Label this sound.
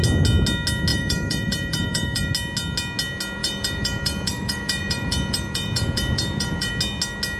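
crossing bell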